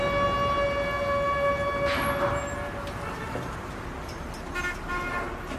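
A single steady held tone, unchanging in pitch, that stops about three seconds in. Street traffic follows, with a couple of short toots near the end.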